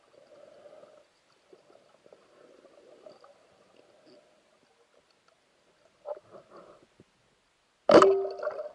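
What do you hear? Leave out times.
Speargun fired underwater.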